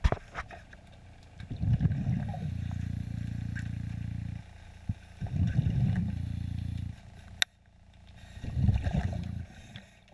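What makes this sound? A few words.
scuba regulator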